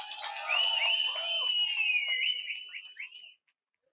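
A crowd whistling: several shrill whistles overlap, gliding up and down in pitch, then die away about three and a half seconds in.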